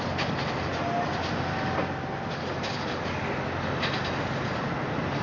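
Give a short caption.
Diesel semi-trucks pulling tractor-trailers past at low speed: steady engine drone with tire and road noise, over a few separate passes.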